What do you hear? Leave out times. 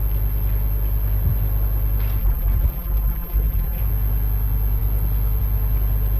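Steady low hum and rumble of a large hall's room tone heard through the chamber's sound system, with a faint high-pitched whine and a few faint knocks.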